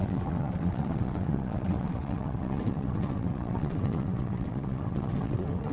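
Golf cart driving along a gravel track: a steady motor hum under the rough rumble of the tyres on the gravel and wind on the microphone.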